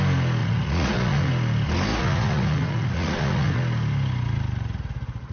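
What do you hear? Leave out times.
Honda Wave 110i's small single-cylinder four-stroke engine idling.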